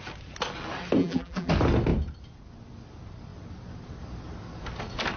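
A door closing with a dull thump about one and a half seconds in, with a few lighter knocks and clicks before it and again near the end.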